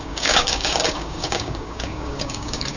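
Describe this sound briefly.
Trading-card pack wrappers (2021 Upper Deck Goodwin Champions packs) being torn open and crinkled by hand, one pack after another.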